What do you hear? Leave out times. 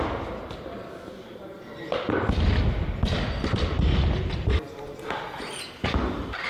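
Barbells with rubber bumper plates being dropped and set down on lifting platforms, giving several sharp thuds and clanks, some of them heavy, over a steady hubbub of voices in a large hall.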